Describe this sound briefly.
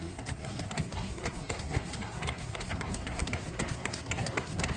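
Old Japanese single-cylinder farm stationary engines (nōhatsu) idling, with a steady, rapid beat of firing strokes.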